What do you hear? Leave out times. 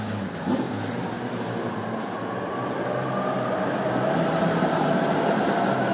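A tram passing along the street below.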